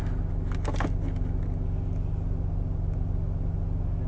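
A truck's diesel engine idling, a steady low hum heard from inside the cab. A brief paper rustle comes about a second in.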